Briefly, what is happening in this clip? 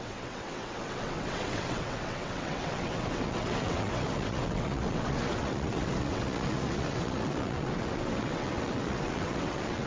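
Sea waves washing steadily, swelling now and then as a wave breaks.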